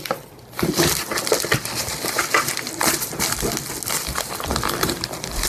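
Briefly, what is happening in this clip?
Crinkling and rustling of a plastic mailing package being pulled and torn at by hand.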